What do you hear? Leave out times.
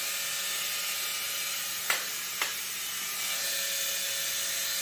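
Handheld hair dryer running steadily: an even hiss with a low hum underneath, and a few short taps.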